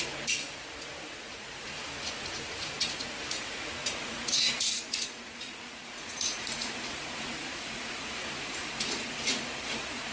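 Light metallic clicks and clinks of hex keys and a steel bracket being worked on a stainless steel shower-door rail tube, scattered, with a quick cluster about halfway through, over a steady low hum.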